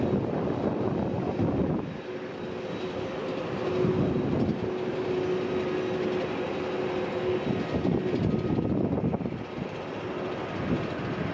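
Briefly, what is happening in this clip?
Airliner engines running.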